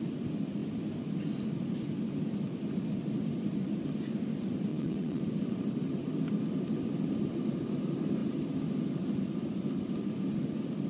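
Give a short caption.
Cabin noise of an Airbus A330-300 landing.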